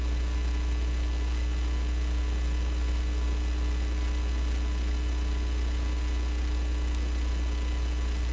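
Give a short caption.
Steady low electrical mains hum with faint hiss, unchanging throughout, with a few thin steady tones above it.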